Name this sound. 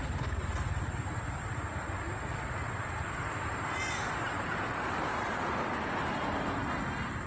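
macaque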